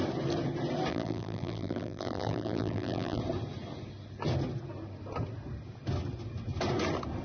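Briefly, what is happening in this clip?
Sawmill work.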